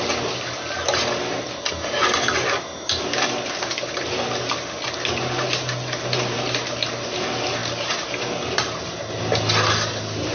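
A long spoon stirring a thick liquid soap mixture in a pot, with repeated irregular scrapes and light knocks against the pot. A low steady hum sits behind it.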